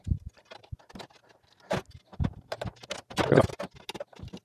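Metal antenna rods and tubes clicking and knocking against each other and the wooden desk as they are handled, in irregular light taps with a couple of short clusters.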